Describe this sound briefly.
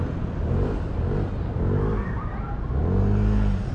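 City street traffic.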